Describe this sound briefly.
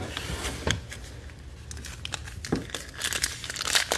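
Foil trading-card pack wrappers being torn open and crinkled by hand, with a few sharp knocks in between.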